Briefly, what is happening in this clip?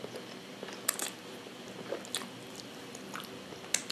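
A person chewing a mouthful of creamy pasta close to the microphone: soft, wet mouth sounds broken by a few sharp clicks.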